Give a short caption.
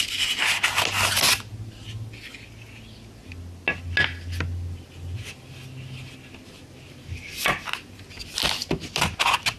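Crinkling and rustling of plastic packaging bags with scattered sharp clicks, as the plastic parts of a boxed Unimat 1 Classic machine-tool kit are handled in their foam tray. It comes in several bursts with quiet pauses between them.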